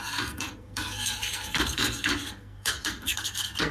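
Metal spoon stirring and scraping through melting sugar caramel in a stainless steel pot, with a quick run of sharp clinks of the spoon against the pot near the end.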